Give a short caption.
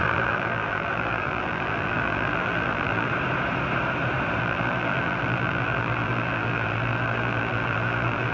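A 2013 Toyota Tacoma's TRD-supercharged 4.0 L 1GR V6, freshly fitted with a smaller 2.825-inch URD supercharger pulley, starts and settles into a steady idle.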